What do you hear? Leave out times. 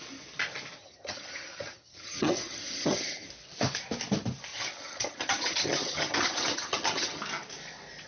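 A small plastic toy seashell being handled and pried open: scattered clicks, scrapes and rustles.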